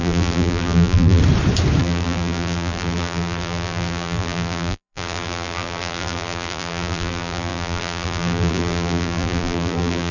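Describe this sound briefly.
Steady rain with several low, slow rolls of thunder.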